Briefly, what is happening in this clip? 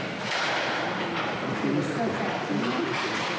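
Large-hall ice rink ambience with faint, scattered spectator voices.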